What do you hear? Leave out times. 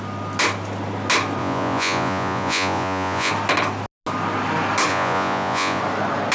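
Hand hammer striking an orange-hot steel billhook blade on a post anvil.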